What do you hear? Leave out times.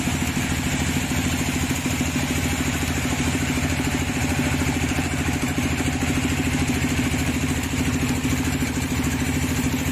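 Large sawmill band saw running steadily, a constant engine-like hum with no change in pitch or loudness, free-running between cuts.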